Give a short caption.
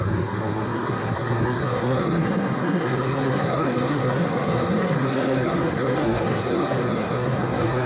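Fiori self-loading concrete mixer's diesel engine running steadily under load as its hydraulic loader arm lifts a full bucket up to the drum, with a steady whine over the engine noise.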